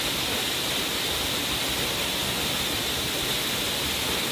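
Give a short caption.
Waterfall pouring onto rocks and into a plunge pool: a steady, unchanging rush of water with a bright, hissy edge.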